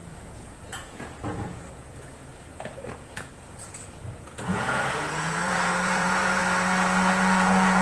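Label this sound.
blender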